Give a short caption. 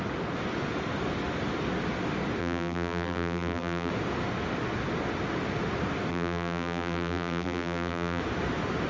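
Automatic tunnel car wash at work: rotating strip brushes scrubbing a car under water spray, a steady rushing noise.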